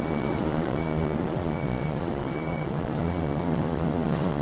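A vehicle's reversing alarm beeping evenly, a little over once a second, over a steady engine rumble; the beeps stop near the end.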